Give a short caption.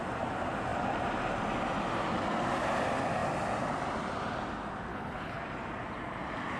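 Road traffic.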